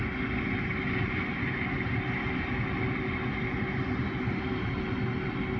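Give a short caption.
Aircraft engines running at idle: a steady drone with a constant hum through it.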